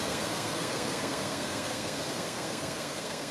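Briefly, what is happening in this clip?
Water rushing and splashing down a cascade, a steady rush of falling water.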